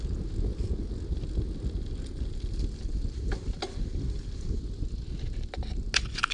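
Mountain bike rolling along a damp dirt trail: wind buffeting the microphone over a steady tyre rumble, with a couple of sharp clicks about three and a half seconds in and a cluster of clicks and rattles near the end.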